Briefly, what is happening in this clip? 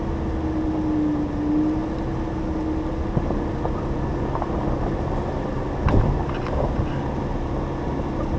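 2015 Jeep Grand Cherokee driving slowly on a rough dirt track: a steady engine hum that wavers now and then over the low rumble of tyres on gravel and leaves.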